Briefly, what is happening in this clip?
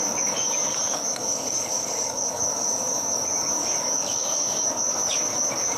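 Insects trilling steadily in one continuous high-pitched drone.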